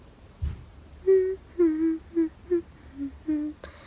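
A woman humming a short tune of about eight brief notes, starting about a second in. A low thump comes just before the humming, and a sharp click near the end.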